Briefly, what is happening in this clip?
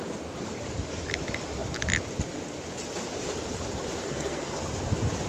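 Steady wind and sea noise.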